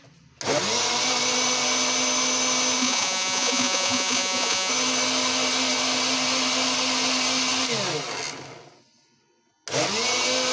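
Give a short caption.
Electric blender running, blending frozen strawberries with milk and sugar into a milkshake.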